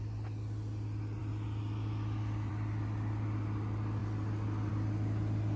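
A car engine idling: a steady low hum that grows slightly louder toward the end.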